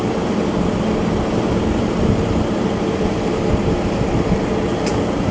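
A large engine running steadily with a constant hum, most likely the travel hoist or lorry working the boat lift. A faint short click comes near the end.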